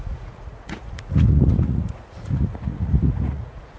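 Footsteps on the ground: a few dull thuds, with some light clicks about a second in.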